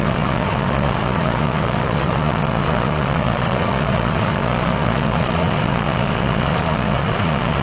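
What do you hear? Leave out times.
A large vehicle's engine idling: a steady low drone that does not change.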